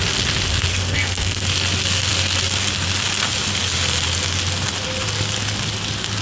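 Whole chickens roasting over glowing charcoal, with a steady sizzling hiss from the coals and a few faint crackles; a low steady hum runs underneath.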